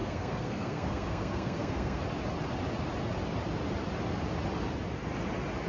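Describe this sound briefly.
Mountain river rushing over rocks in white-water rapids: a loud, steady rush of water.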